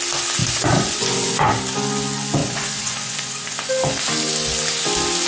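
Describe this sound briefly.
Omena (small dried fish) with tomato and fresh coriander sizzling in a frying pan. A wooden spatula scrapes and knocks against the pan as the mix is stirred.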